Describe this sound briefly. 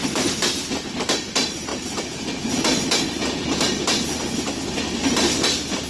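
Sundarban Express passenger coaches rolling past at close range as the train pulls away: the wheels clatter over the rail joints in a quick, irregular clickety-clack over a steady rumble.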